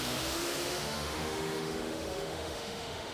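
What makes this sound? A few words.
motorcycle engine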